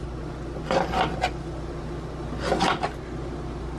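Kitchen knife cutting strips in yeast dough on a parchment-lined metal baking sheet, the blade clicking against the pan: three quick clicks about a second in and another near three seconds.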